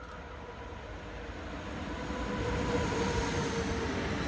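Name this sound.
train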